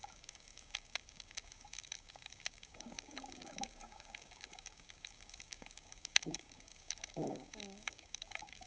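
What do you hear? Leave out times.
Underwater ambience.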